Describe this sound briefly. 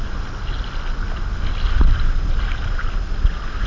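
Water lapping against a kayak hull with wind buffeting the microphone.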